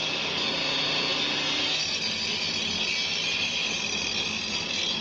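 Electric angle grinder grinding on a steel gate bar: a steady, high grinding hiss and whine from the disc on the metal.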